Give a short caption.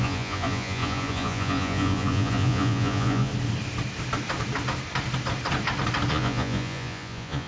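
A 2000 GMC Sonoma's 4.3 Vortec V6 running steadily through a straight y-pipe with no catalytic converter and a Spintech Pro Street muffler, burning off Seafoam and blowing thick white exhaust smoke.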